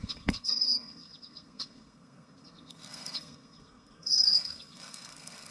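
A songbird singing a short, high chirping phrase of quick falling notes twice, about three and a half seconds apart. There are a few sharp clicks just before the first phrase.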